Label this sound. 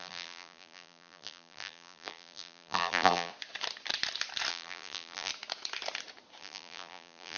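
plastic bag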